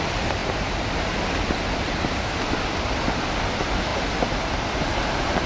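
Steady, even rushing of a waterfall heard from a distance, with a few faint taps.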